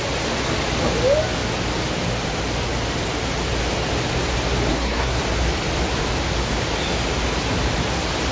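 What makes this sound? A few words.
background noise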